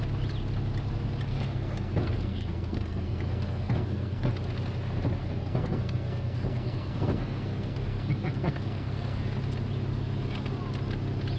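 Motor vehicle's engine running steadily, heard from inside the cab as it climbs a rough dirt road, with scattered knocks and rattles from the bumps.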